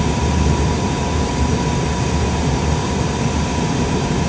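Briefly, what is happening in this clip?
Steady, unchanging hum and hiss of machinery running in a jet's cockpit during a ground test, with a low rumble and a constant high whine over it.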